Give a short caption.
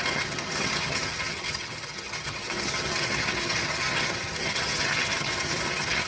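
Stick (SMAW) welding arc from a Multipro EG 200A SC inverter welder burning an LB electrode: a steady crackling sizzle.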